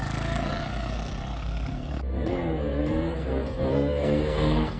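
Royal Enfield Bullet's single-cylinder engine revving as the bike pulls away. About two seconds in it gives way to another motorcycle engine whose pitch rises and falls again and again under the throttle while the rider holds a wheelie.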